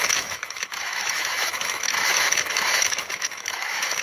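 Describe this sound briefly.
Toy RC car's electric motor and gears whirring as it drives, stopping and starting several times.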